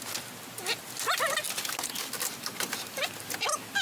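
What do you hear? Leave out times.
Animal calls.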